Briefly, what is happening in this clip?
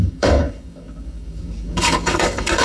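Scattered clicks and light knocks of a clear plastic insect cup and lid being handled.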